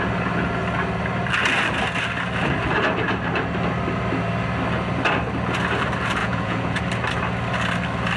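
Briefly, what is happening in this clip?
Excavator grapple crushing a pile of wooden pallets: repeated sharp cracking and splintering of wood over the steady hum of the machine's engine.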